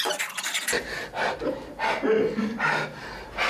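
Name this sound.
squeak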